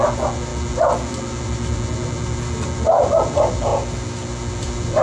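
A dog barking in short, separate barks: two quick ones at the start, one about a second in, a run of four around three seconds in, and one more near the end.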